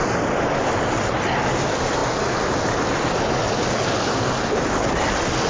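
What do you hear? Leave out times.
Water gushing steadily from a culvert outfall pipe into a canal, an even rushing that does not let up. A few faint knocks sound now and then over it.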